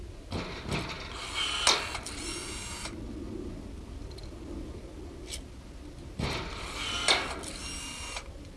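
Cordless rivet gun setting two pop rivets into an aluminum plank's end cap. Each rivet is a whir of the motor pulling, a sharp snap as the mandrel breaks, then a brief whir as the tool resets.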